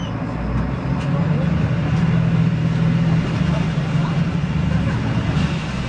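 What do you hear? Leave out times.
Volvo D7C six-cylinder diesel engine of a Volvo B7L bus, heard from inside the passenger saloon.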